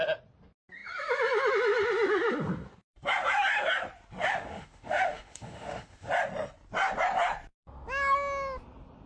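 A girl imitating animal calls with her voice: first a long wavering call that falls in pitch, then a run of about seven short, rough calls, and near the end two clear drawn-out calls, the last one rising in pitch.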